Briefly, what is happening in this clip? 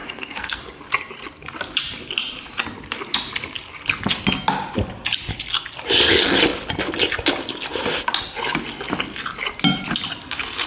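Close-up eating sounds of a family eating boiled chicken and broth: spoons clinking on ceramic bowls, wet slurping of broth and chewing, in a run of irregular short clicks and smacks.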